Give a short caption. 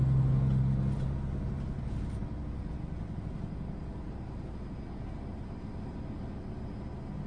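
Kenworth semi truck's straight-piped diesel engine pulling hard as the truck accelerates onto a highway.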